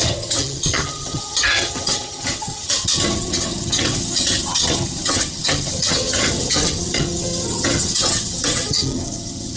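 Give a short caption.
Chopped onions sizzling as they fry in ghee and oil in a pressure cooker, with a steel spatula scraping and clinking against the pot in quick, irregular strokes as they are stirred.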